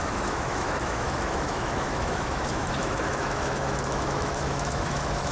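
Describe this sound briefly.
Steady distant outdoor rumble with a low hum.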